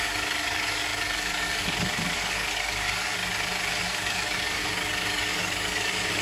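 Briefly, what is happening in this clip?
Small metal lathe running steadily, its motor and gear train giving a constant whine with several fixed tones.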